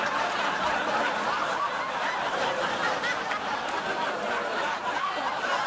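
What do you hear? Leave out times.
Sitcom studio audience laughing, one long, steady crowd laugh.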